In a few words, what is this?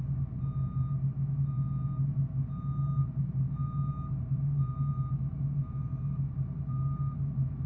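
reversing alarm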